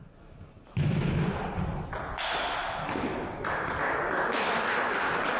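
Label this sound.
table tennis ball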